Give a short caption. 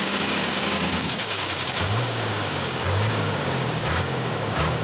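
A light pro stock pulling tractor's 466-cubic-inch engine running flat out under load as it drags the sled.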